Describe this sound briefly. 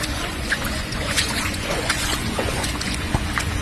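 Muddy floodwater running across a dirt road after heavy rain.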